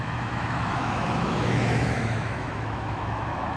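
A van driving past on the highway: tyre and engine noise swells to a peak about halfway through, then fades as it goes by.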